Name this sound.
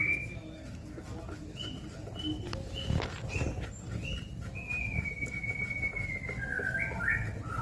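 whistling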